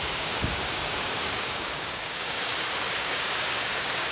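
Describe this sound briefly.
Mountain stream cascading over rocks in small waterfalls, a steady rushing.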